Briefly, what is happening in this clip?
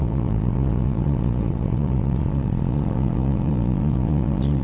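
Kawasaki Ninja H2's supercharged inline-four running at a steady low engine speed in slow traffic, an even engine note with no revving, picked up by a helmet-mounted microphone.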